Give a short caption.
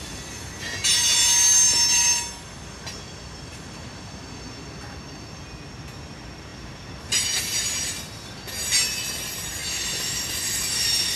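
Freight cars (tank cars and covered hoppers) rolling through a curve, with a steady rumble of wheels on rail.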